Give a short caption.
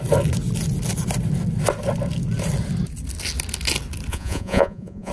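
A knife cutting an onion on a wooden cutting board, with five sharp knocks of the blade against the board.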